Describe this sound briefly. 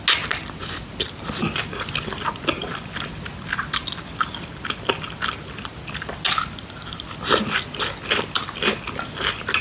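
Close-miked chewing and wet mouth clicks from eating pho rice noodles.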